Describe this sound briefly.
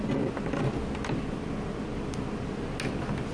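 Small desk items, a metal paper clip among them, picked up and handled on a tabletop: faint, scattered light clicks and taps.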